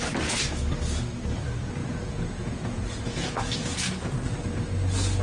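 Handling noise of a plastic side splitter being held and pressed up under a car's rocker panel: a few brief scuffs and light knocks, clustered about half a second in and again about three and a half seconds in, over a steady low hum.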